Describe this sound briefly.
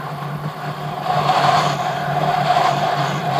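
A car driving along a road: steady engine and tyre noise, with a few brief rattles.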